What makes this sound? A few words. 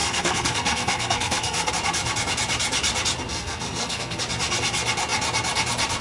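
rubbing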